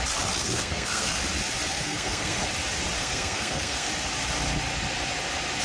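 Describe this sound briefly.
Compressed air hissing from an air blow gun as a pickup's interior is blown out.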